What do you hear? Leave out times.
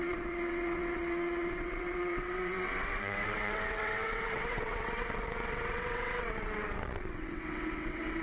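A racing motorcycle's engine at high revs, heard onboard. It climbs with brief dips at each gear change.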